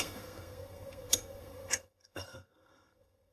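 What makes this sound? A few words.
wrench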